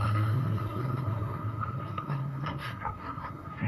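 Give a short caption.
Passing motor vehicles.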